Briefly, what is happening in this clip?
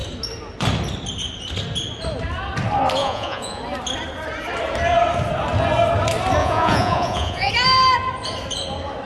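A basketball being dribbled on a hardwood gym floor amid indistinct shouting from players and spectators, echoing in the gym.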